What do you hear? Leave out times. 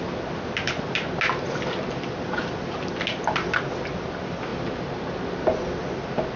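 Scattered light taps and clicks of plastic cups and a plastic mixing bowl being handled and set down, with a faint steady hum behind.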